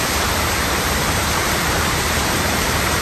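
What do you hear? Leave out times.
Steady rain falling, a constant even hiss that does not change.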